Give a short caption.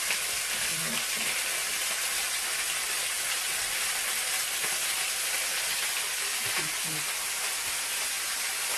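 Pork leg pieces sizzling steadily as they fry in hot oil in a stainless steel pan, with a few faint knocks.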